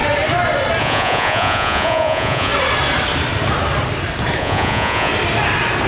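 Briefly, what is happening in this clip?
Basketball being dribbled and bouncing on a gym's hardwood floor, against a steady din of overlapping spectator and player voices in the hall.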